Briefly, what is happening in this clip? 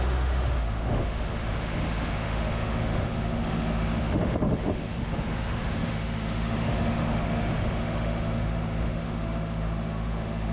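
Truck-mounted crane's engine running steadily to drive the boom's hydraulics during a lift, a constant low hum.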